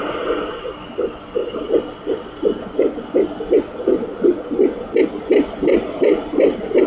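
Fetal heartbeat picked up by a Sonoline B pocket fetal doppler: fast, even whooshing pulses at about two to three beats a second over a hiss of static. The beat is faint at first, settles in after about a second, and grows louder and sharper over the last few seconds.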